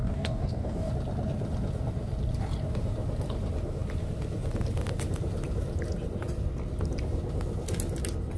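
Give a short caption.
Steady low rumble of a train running, heard from inside the passenger carriage.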